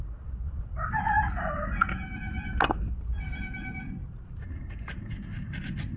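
A rooster crowing about a second in: a pitched call of roughly a second, with a second, steadier phrase shortly after. A single sharp click falls between the two phrases and is the loudest sound, and a few lighter clicks come later.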